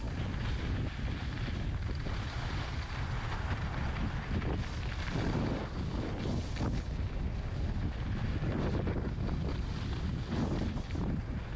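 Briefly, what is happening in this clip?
Wind rushing over the microphone of a moving skier's camera, mixed with skis sliding and scraping over groomed snow.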